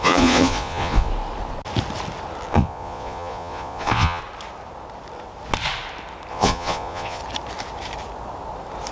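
A small axe chopping and splitting a log on a tree-stump chopping block: five sharp chops, one to two and a half seconds apart, the first ringing on longest.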